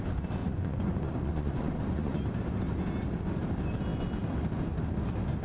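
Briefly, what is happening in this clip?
Steady rumble of a vehicle's engine and tyre noise at highway speed, heard from inside the cabin.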